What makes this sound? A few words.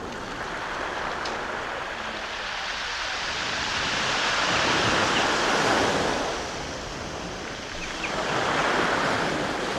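ocean waves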